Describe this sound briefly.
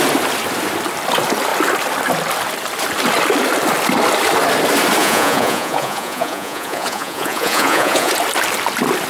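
Small waves washing in on a sandy beach.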